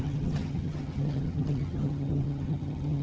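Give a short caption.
Road noise of a moving car: tyres on the road and the engine running at speed, a deep, steady rumble with a constant hum.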